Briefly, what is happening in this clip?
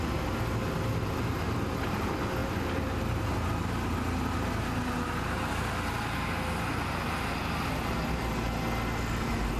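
Diesel engine of a Samsung wheeled excavator running steadily as it digs dirt, a loud continuous rumble.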